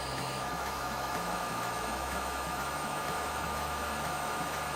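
Hot air rework gun blowing steadily over a BGA chip to reflow its solder: an even hiss with a thin steady whine.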